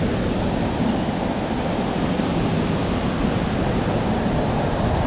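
Steady rushing noise at an even level, heaviest in the low end, with no distinct events.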